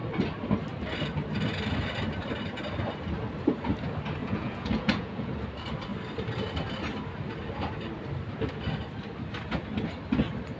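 Indian Railways passenger trains moving alongside each other on adjacent tracks: a steady rumble of coaches with an irregular clatter of wheels over the rail joints and a few sharper clanks.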